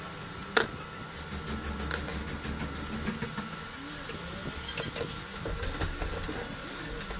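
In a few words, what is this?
room tone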